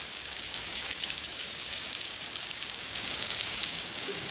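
Heavy rain pouring onto a waterlogged street and pavement: a steady, dense hiss of splashing drops, mostly high-pitched.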